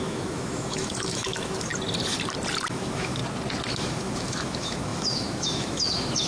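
Small splashes and trickling of shallow river water as a dog wades through it, in the first half. Near the end a bird calls a run of short, high, falling notes, about two a second.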